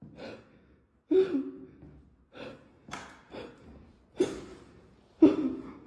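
A person breathing hard in short, sharp gasps, some of them voiced, about one or two a second.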